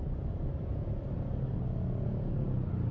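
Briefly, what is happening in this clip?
Busy city road traffic: a steady low rumble of car engines and tyres passing.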